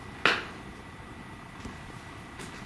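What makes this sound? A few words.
click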